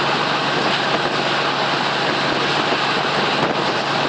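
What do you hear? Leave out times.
A boat's engine running steadily under way, its low hum beneath a loud, constant rush of churning water from the wake.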